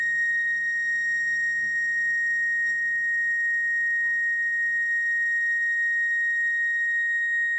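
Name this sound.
motor coil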